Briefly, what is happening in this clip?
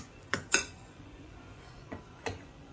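Steel ladle scraping and clinking against a stainless steel bowl while stirring wheat flour into jaggery syrup and water, in irregular strokes.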